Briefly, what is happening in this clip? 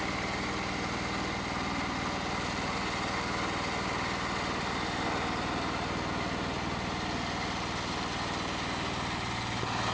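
Small diesel engine of a hydraulic brick press running steadily and driving its hydraulic pump.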